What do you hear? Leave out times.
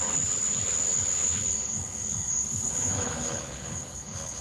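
Radio-controlled helicopter flying aerobatics: a steady high-pitched whine from its drive, with the rotor blade noise swelling and fading as it flips and rolls.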